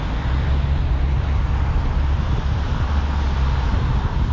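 Car driving in the rain: a steady low rumble of engine and tyres under an even hiss of wet road and wind.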